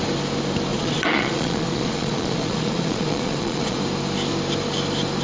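Fresh turmeric root being peeled with a knife: one sharp knock of the knife on the cutting board about half a second in, then faint soft scraping near the end, over a steady low hum.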